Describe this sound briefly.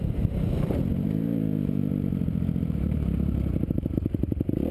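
Kawasaki KX250F's four-stroke single-cylinder engine revving up and easing off again and again as the dirt bike is ridden hard.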